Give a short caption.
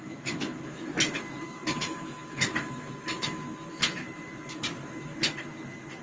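Mustard oil expeller driven by a 25 hp motor, running steadily.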